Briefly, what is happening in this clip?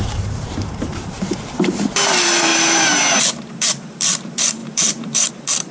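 Ratchet wrench tightening the battery's positive terminal clamp.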